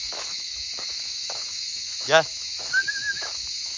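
Steady high-pitched insect chorus in the background, with footsteps crunching on gravelly ground. A short wavering whistle-like note sounds about three seconds in.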